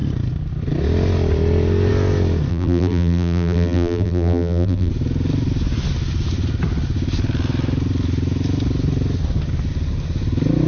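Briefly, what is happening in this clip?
Four-stroke dirt bike engine ridden close up, its pitch rising and falling again and again as the throttle opens and closes.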